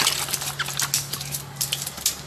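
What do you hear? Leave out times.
Water splashing in a plastic bucket as live fish are dropped in and handled, with several separate splashes and small knocks.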